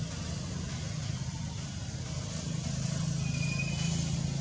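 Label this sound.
motor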